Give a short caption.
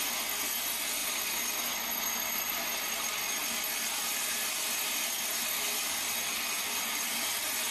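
Vibratory bowl feeder running, a load of small metal compressor feet chattering continuously as they vibrate around the bowl and along its track: a steady, even metallic rattle.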